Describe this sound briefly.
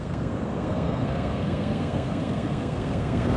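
Surf breaking and washing up a sandy beach, with wind rushing over the microphone.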